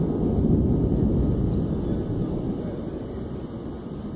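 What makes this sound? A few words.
thunder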